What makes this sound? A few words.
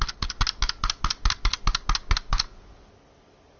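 computer keyboard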